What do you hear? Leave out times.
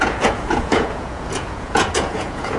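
Aviation snips making irregular short clipping cuts in thin steel barge-capping flashing, each cut a sharp click or snap, with the sheet metal clinking as it is bent and handled.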